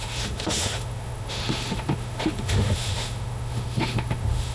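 Paper cards being handled and set down on a plastic craft sheet over a cutting mat: light rustles and taps, with one sharp tap a little under a second in and a few softer ones after.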